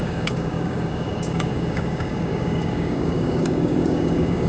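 JCB Fastrac tractor's diesel engine idling steadily, with a few light clicks near it, about half a second, a second and a half and three and a half seconds in.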